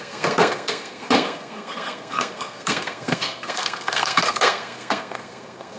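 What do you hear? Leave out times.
Rummaging through a boat's under-seat storage compartment: irregular knocks, clatter and squeaks as objects are moved and the seat hatch is handled.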